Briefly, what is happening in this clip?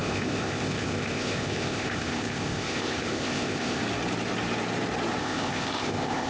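Massey Ferguson Centora 7380 combine harvester at work in wheat: the engine and machinery running with a steady drone and a constant low hum.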